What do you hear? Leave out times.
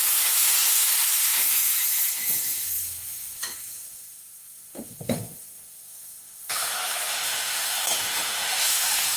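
Onions and spices sizzling in hot oil in a metal kadai while being stirred with a metal spatula.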